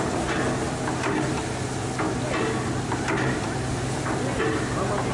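Narrow-gauge steam tank locomotive of the Harz railways standing at a water crane while its tanks are filled: a steady hiss with a faint low hum, broken by irregular crackles and knocks about once a second.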